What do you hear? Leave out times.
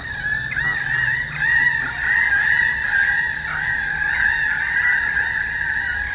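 A dense chorus of many birds calling over one another.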